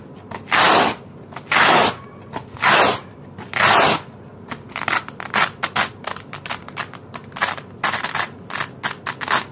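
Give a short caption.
Black hook-and-loop (Velcro) strips being pulled apart by hand with a crunchy ripping sound.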